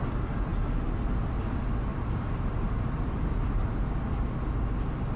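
Steady drone of a Nissan Diesel Space Runner RA city bus's diesel engine and running gear, heard from inside the passenger cabin, low and even throughout.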